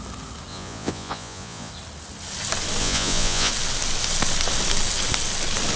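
Embers in an asado grill crackling and hissing, setting in loudly and suddenly about two and a half seconds in, full of sharp pops.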